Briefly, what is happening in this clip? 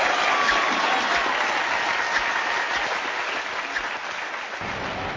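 Theatre audience applauding, the clapping slowly growing fainter.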